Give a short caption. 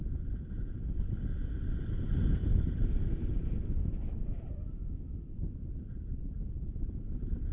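Wind buffeting the microphone of a camera carried on a tandem paraglider in flight: a loud, dense low rush that swells and eases, with a faint high steady tone coming and going above it.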